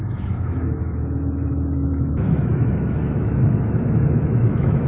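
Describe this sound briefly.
Steady low rumble of engine and road noise heard from inside a moving car.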